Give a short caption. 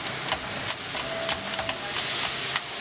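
Busy restaurant kitchen ambience: indistinct voices over a steady machine hum, with scattered clicks and clatter.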